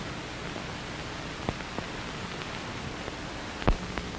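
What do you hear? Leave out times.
Steady hiss of an old 1940s film soundtrack with no narration, with a faint hum under it. A few scattered clicks and pops come through.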